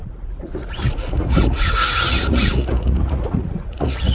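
Wind buffeting the microphone, a steady rumble. About two seconds in there is a brief, brighter hiss lasting under a second.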